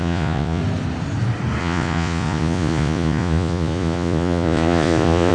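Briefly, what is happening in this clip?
Several dirt-track race cars' engines running hard around the oval, their pitch rising and falling again and again as they throttle up and back off through the turns.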